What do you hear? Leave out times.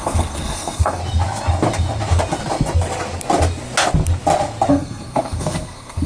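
English Springer Spaniel puppies play-fighting, with low growling and whining mixed with scuffling and scattered sharp knocks and clicks throughout.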